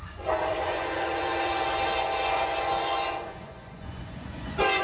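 Norfolk Southern diesel freight locomotive's multi-note air horn: one long blast of about three seconds, then a short blast near the end, over a low rumble. The long-then-short pattern is part of the signal blown when approaching a grade crossing.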